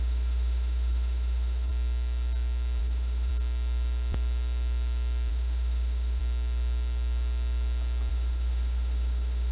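Steady low electrical mains hum, with one sharp click about four seconds in.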